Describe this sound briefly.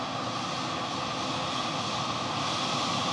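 Jet airliner engines running.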